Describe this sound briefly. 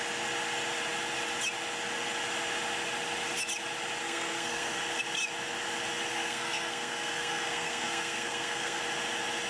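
CNC router spindle running with a small end mill cutting MDF: a steady machine whine made of several held tones.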